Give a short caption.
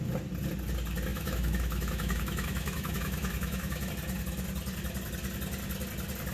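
The 1932 Ford roadster's built GM 400 V8 idling steadily.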